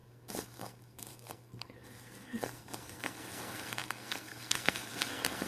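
Plastic bubble wrap crinkling and rustling as it is handled and unwrapped, with scattered sharp crackles, growing busier about two seconds in.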